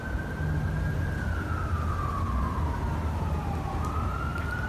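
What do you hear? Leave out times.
Emergency vehicle siren wailing.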